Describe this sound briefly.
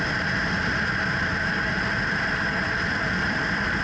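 Kawasaki Ninja 300's parallel-twin engine running steadily at cruise, heard from the rider's helmet-mounted camera.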